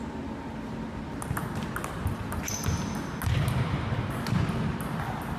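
A few sharp, irregular clicks of a table tennis ball bouncing on the table and striking a bat, starting about one and a half seconds in, over a steady hum in the hall. The loudest is a heavier thump just before three and a half seconds in.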